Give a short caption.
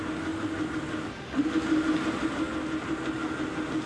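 Electric fishing reel motor whining steadily as it winds in line on a hooked tuna.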